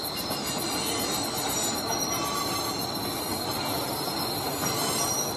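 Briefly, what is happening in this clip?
Crickets chirring at night: a steady high trill with fast, even pulsing over a faint background hiss.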